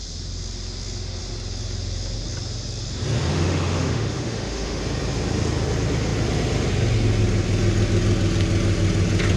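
1986 GMC S15 pickup's engine running with a low, steady rumble; it gets louder about two and a half seconds in and keeps building slowly, as when revs rise while the truck is driven.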